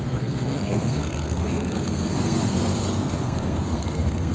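Heavy fuel tanker truck driving past close by: its diesel engine running and tyres on the road, a steady rumble.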